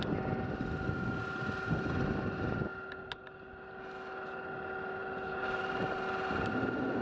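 Steady machinery hum on a ship's deck, several constant tones over a rushing noise, with a few sharp clicks; it cuts off suddenly near the end.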